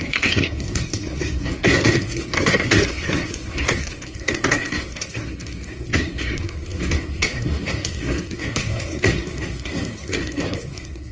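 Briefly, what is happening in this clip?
Irregular knocks and clicks at scattered intervals.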